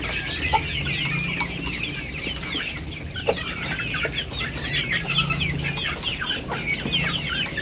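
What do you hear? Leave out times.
Poultry flock of ducks, Muscovy ducks and chickens at feed, with constant rapid high-pitched peeping and clucking.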